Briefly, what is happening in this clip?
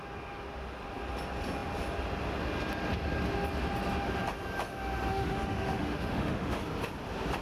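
České dráhy class 680 Pendolino electric train running close past at speed: a loud rumble of wheels on rail.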